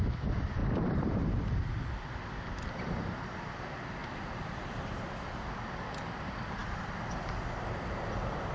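Wind rushing over the onboard microphone of a Slingshot ride capsule as it swings and turns on its cords, loudest in the first two seconds, then a steady rush.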